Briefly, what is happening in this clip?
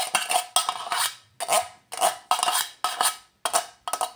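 A utensil scraping the inside of an emptied metal Campbell's chicken noodle soup can, in quick, uneven strokes, each with a short ringing note from the can, as the last of the soup is scraped out.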